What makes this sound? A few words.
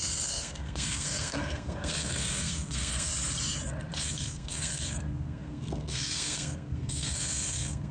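spray paint can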